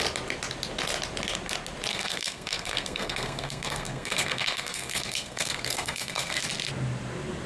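Plastic ice-cream bar wrapper crinkling as hands tear it open and peel it back off the bar. The crinkling stops about six and a half seconds in, leaving a low steady hum.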